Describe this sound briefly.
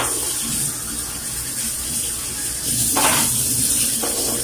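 Steady hiss of room noise with a couple of sharp clicks and a faint short beep.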